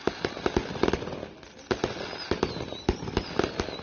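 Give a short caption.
Fireworks display.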